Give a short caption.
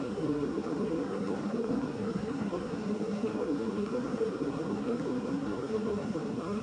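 Steady, even room hum with no distinct events, the kind of constant background noise a running fan or air-conditioning unit leaves in a small room.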